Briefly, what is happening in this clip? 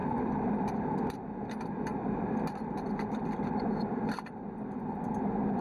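Metal clicks and scrapes as a British Army No. 7 cooker, a brass pressure stove in a metal case, is handled.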